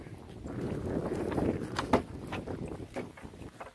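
Wind rumbling on the phone's microphone, with a string of clicks and knocks, the sharpest about two seconds in, as a rusty latch on a wooden outhouse door is undone and the door is pulled open.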